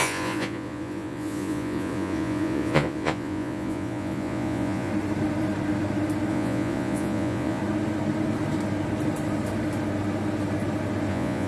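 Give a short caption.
A steady mechanical hum with a constant low tone runs under scattered clinks and knocks of a frying pan and cooking utensils.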